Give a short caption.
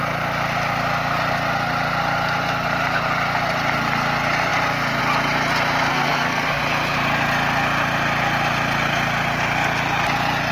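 Small petrol engine of a walk-behind mini tiller running steadily as its rotating tines dig into grassy soil.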